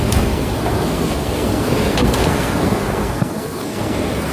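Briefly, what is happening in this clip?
Typhoon-force wind blowing against a loose sliding glass door, heard from inside as a dense, steady rush of noise. A few sharp knocks break it.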